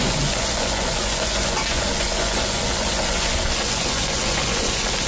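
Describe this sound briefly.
Batter-coated pumpkin-flower pakoras frying in hot oil: a steady sizzle with a few sharp clicks now and then.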